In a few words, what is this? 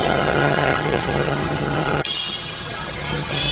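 car horn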